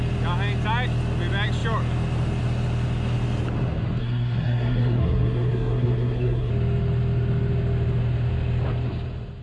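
Engine of a Ranger side-by-side utility vehicle running at a steady cruising speed on a dirt road, a low, even drone. A few voice-like sounds come in over it in the first two seconds, and the engine sound falls away just before the end.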